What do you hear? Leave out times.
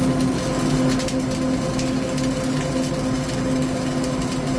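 CO2-shielded flux-cored arc welding in the vertical-up (3G) position. The arc crackles and sizzles steadily with spatter, over a steady hum.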